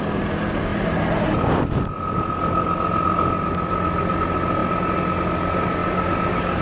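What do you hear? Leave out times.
Motorbike engine running at a steady road speed under rushing wind and road noise.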